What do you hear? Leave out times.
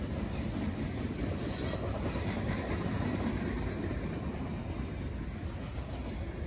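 Norfolk Southern freight cars rolling past at close range: a steady rumble with the wheels clicking over the rail joints, and some wheel squeal.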